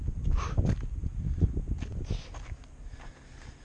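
Footsteps of a person walking down a paved hillside path, with a low rumble on the microphone; the steps thin out and grow quieter about two and a half seconds in.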